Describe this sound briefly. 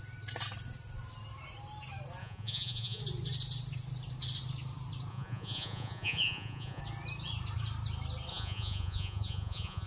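Insects shrilling steadily at a high pitch.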